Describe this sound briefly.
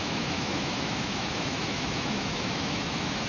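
Waterfall pouring over rocks into a pool: a steady, even rush of falling water.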